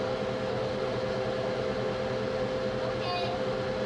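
A steady electrical or mechanical hum with a constant mid-pitched tone, like an appliance motor running, with a brief high voice-like sound about three seconds in.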